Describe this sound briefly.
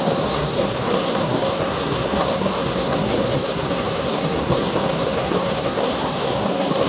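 Steady rush of water flowing and tumbling down a small drop in a channel, unbroken throughout.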